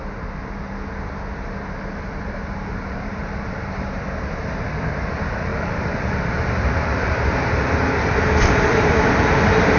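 ASEA-design 441-class electric locomotive and its passenger coaches rolling slowly past at close range. A steady low hum is heard under wheel and running noise, which grows steadily louder as the locomotive draws alongside and the coaches pass.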